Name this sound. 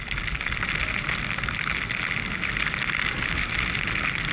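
skis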